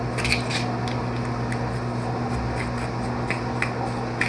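Handling noise from an NcStar rifle scope turned over in the hands: light clicks and rubbing of the scope body and fittings, with a few sharp clicks about half a second in and a cluster near the end, over a steady low hum.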